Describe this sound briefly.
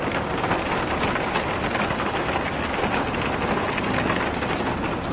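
Heavy rain falling steadily in a rainstorm, a dense even hiss of drops.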